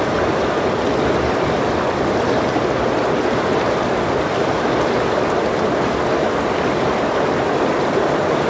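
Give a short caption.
Shallow river running over and around rounded rocks, a steady rushing and burbling of flowing water.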